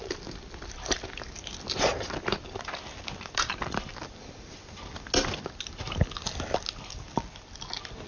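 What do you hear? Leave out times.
Chewing and biting into a sauce-covered chicken hot wing, with scattered crunches and clicks.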